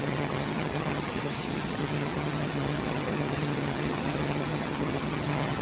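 Steady factory machinery noise: an even rumble and hiss with a low hum underneath, with no distinct bursts standing out.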